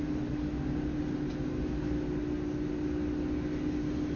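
An EMU3000 electric multiple unit standing at rest with its equipment running, giving a steady hum: one constant low tone over a low rumble.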